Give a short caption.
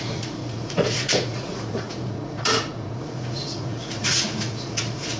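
Clacks and knocks of juicer parts being handled and fitted as the grinding attachment is changed.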